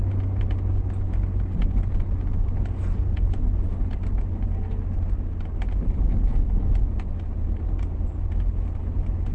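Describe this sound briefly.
Steady low rumble of a moving car's engine and tyres on asphalt, heard from inside the cabin.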